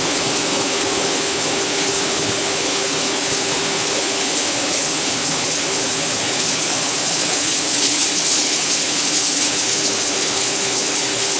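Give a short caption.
PET bottle washing line running: a steady hiss of spraying water and churning flakes over a constant machine hum.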